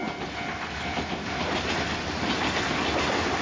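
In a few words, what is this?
train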